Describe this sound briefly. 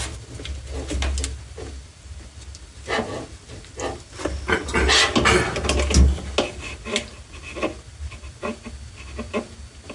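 Hands working rubber hoses onto the outlets of a plastic washing-machine water inlet valve: irregular rubbing, scraping and light clicks of rubber on plastic, with dull low thumps in clusters.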